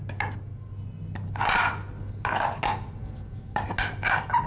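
Steel spoon scraping and knocking against a stainless steel mixer-grinder jar, working thick ground batter out of it: a series of irregular knocks and scrapes, the loudest about two seconds in.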